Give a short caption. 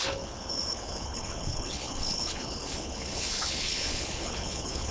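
Crickets chirping steadily in the background, with scattered clicks and knocks of handling.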